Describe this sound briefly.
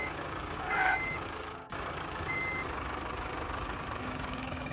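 A vehicle's reversing beeper gives three short, high, steady-pitched beeps over a steady engine-like running noise.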